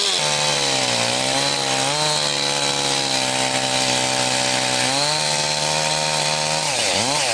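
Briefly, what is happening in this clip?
Gasoline chainsaw crosscutting through a redwood log, the engine note rising and falling as the chain bogs down in the cut and picks up again.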